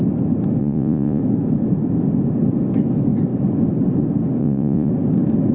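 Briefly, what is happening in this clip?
Airbus A320-232 cabin noise during the climb after takeoff: its IAE V2500 turbofans and the rushing air make a steady, low, even rumble heard from a seat beside the wing.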